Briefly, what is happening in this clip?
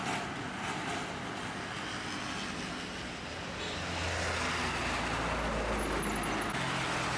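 Heavy trucks and other road traffic passing close by, with engine and tyre noise.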